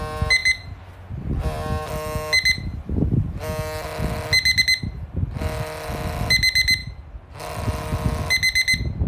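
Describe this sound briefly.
Vibrating alarm clock for the deaf going off.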